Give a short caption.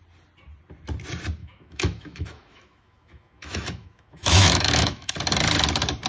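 Remington manual typewriter being typed on.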